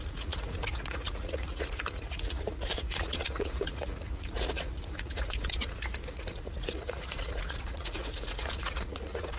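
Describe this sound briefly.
Close-miked chewing and mouth sounds of someone eating momo and fried chicken: irregular wet smacks and clicks, over a low steady hum.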